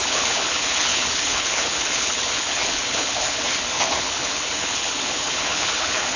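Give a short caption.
Chicken breasts sizzling in frying pans: a steady hiss that slowly grows quieter, with a few light clicks of a spatula against a pan as the pieces are turned.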